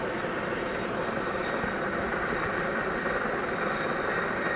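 Helicopter flying overhead: a steady rumble of rotor and turbine engine.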